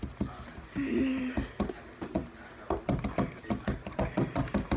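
A person chewing candy with an open mouth close to the microphone: wet smacking clicks, sparse at first and then quicker and louder in the second half, at about four to five a second. A brief hummed sound comes from the mouth about a second in.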